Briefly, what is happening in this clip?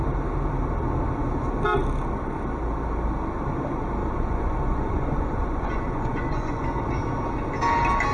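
A car's engine and tyre noise, heard from inside the cabin, as it drives steadily along a rough dirt track.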